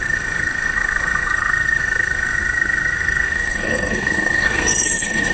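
Frogs trilling: two long, steady trills at slightly different pitches overlap, and the lower one stops about three and a half seconds in. Faint high chirps come near the end.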